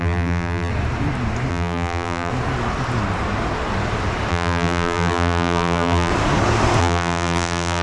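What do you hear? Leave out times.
Road traffic on a wet, flooded road: a low engine hum throughout.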